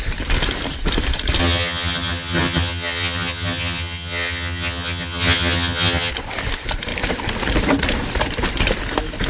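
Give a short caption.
Knolly Fugitive mountain bike riding down a dirt forest trail: tyres rolling over dirt and roots, with the bike rattling and clicking over bumps and a low rumble of wind on the camera microphone.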